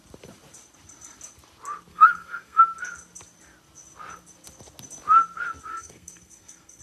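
American Cocker Spaniel puppy whimpering: short, high squeaky whines that rise a little and hold, in a run of about four, then one on its own, then three more.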